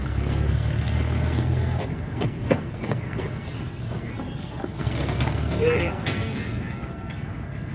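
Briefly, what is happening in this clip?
Wind rumbling on the microphone outdoors.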